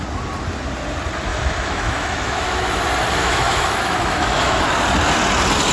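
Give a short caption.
A vehicle passing by.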